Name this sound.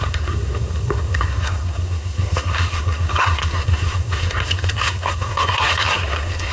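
spring clamp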